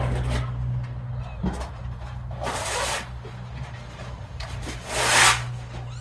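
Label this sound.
rustling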